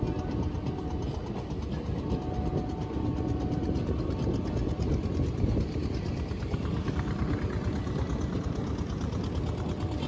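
Passenger train coaches rolling past on the rails: a steady, loud rumble of wheels with a faint regular clatter, and a faint steady hum in the first half that fades.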